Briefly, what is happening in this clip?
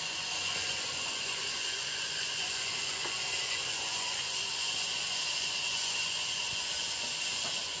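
Vertical band saw cutting through blocks of timber.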